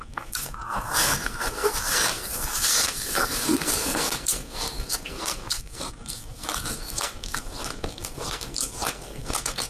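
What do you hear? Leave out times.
Close-miked biting and chewing of frozen fruit ice: a dense, continuous run of sharp cracks and crunches as the brittle slab is bitten off and chewed.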